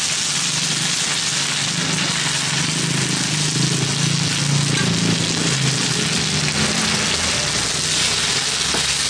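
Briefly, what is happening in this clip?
Hoy tod, egg batter with mussels, sizzling steadily in hot oil on a flat iron griddle pan, with a few light scrapes and taps of a metal spatula against the pan.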